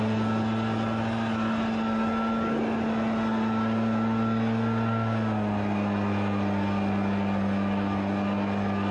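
RedMax EBZ8560 backpack leaf blower's two-stroke engine running near full throttle, with the rush of air from the nozzle. Its pitch rises slightly at the start and drops a little about five and a half seconds in as the throttle eases off.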